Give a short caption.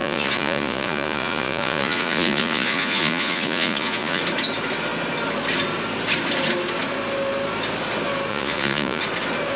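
Compact tractor's engine running steadily while it drives over a rough dirt trail.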